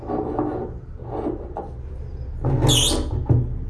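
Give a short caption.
A small gold leaf-shaped trinket dish knocked down onto a wooden shelf.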